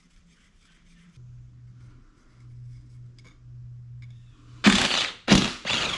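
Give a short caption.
Hand tools and metal parts being handled while working on a vehicle: scattered clicks, scrapes and clunks.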